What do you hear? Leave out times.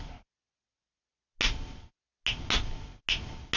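Finger snaps and hand taps playing a polyrhythm: two hands clicking against each other in an uneven, repeating pattern of sharp clicks.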